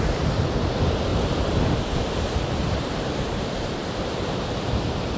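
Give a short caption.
Storm waves on a big lake breaking against a rocky, ice-strewn shore in strong wind: a steady, loud rush of surf noise.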